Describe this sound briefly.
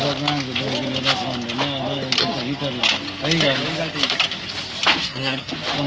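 Background voices talking, with scattered clicks and taps of metal parts and a screwdriver being handled during reassembly of a quartz heater's reflector and heating rods.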